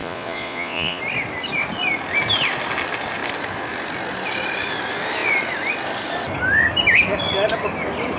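Small birds chirping in the trees, many short quick calls and pitch glides over a steady outdoor hiss, with a louder flurry of calls about seven seconds in.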